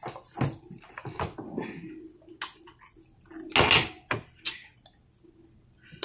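Metal fork clinking and knocking against a dinner plate in a few sharp, separate hits, the loudest about three and a half seconds in, with quiet eating sounds from biting into barbecued chicken between them.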